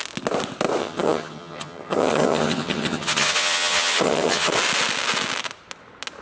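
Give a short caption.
TROPIC TB402 'Armageddon' 122-shot firework battery firing shot after shot in quick succession, sharp bangs of the launches and bursts overlapping.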